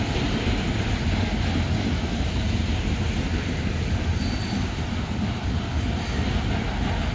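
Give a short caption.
Freight cars of a loaded trash train, flatcars carrying waste containers, rolling steadily past: a loud, continuous rumble of steel wheels on the rails.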